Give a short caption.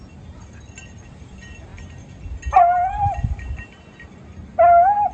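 Beagle baying.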